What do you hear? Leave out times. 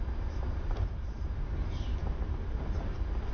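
Steady low rumble on the flight deck of an Airbus A340-300 taxiing.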